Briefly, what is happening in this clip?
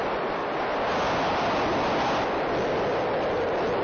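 Steady rushing wind noise on the onboard microphone of a radio-controlled FPV model airplane in flight, with no clear motor tone.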